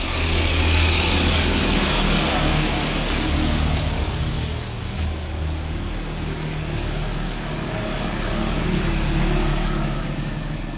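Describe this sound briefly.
Motor vehicle traffic passing on a nearby street, picked up by a smartphone's microphone.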